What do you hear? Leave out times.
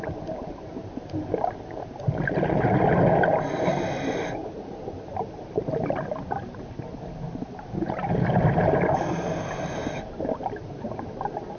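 Scuba diver breathing through a regulator underwater.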